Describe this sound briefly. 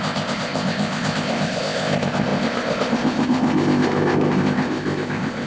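Norfolk & Western 611, a Class J 4-8-4 steam locomotive, working hard upgrade with heavy, rapid exhaust beats.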